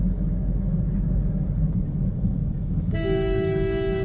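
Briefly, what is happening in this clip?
Low, steady rumble of a vehicle driving over a rough, potholed road.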